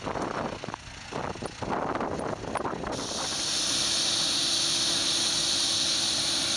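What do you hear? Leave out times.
Three farm machines in turn. First a Claas tractor with a trailer crossing stubble, an irregular rumble.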